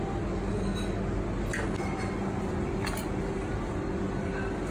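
A fork clicking lightly against a plate twice, about two and three seconds in, over a steady low hum of kitchen equipment.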